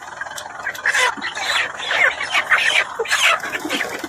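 A crowd of chickens squawking and cackling in distress, many short overlapping calls that grow louder from about a second in, as live birds are grabbed and pulled out of the crates of a crashed poultry truck.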